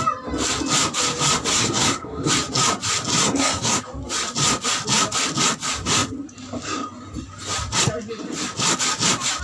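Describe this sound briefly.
Hand saw cutting through a wooden plank.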